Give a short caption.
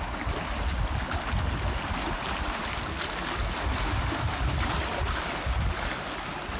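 Gentle sea water lapping and washing over shallow shoreline rocks, a steady wash with small splashes, while wind buffets the microphone in irregular low rumbles.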